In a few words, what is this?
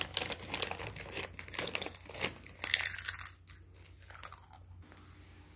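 potato chips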